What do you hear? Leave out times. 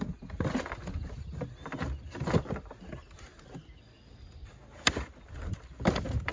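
Irregular knocks, clicks and scraping from hands working in a dirt hole around a metal hydrant pipe.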